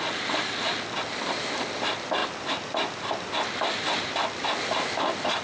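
Rubber throttle twist grip and its plastic sleeve being worked back and forth on a Honda Passport C70's handlebar: light, irregular clicks and scrapes of grip rubbing on the metal bar, a few each second. The sound cuts off just before the end.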